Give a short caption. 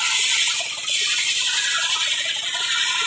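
Circular sawmill blade ripping lengthwise through a log: a loud, hissing cutting noise with a few brief dips.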